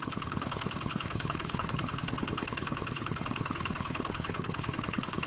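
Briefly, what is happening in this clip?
Kubota walking tractor's single-cylinder diesel engine running steadily, with an even, rapid firing pulse.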